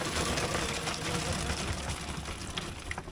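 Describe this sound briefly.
Wet concrete poured from a bucket into a tall plywood wall form, sliding down past the rebar inside.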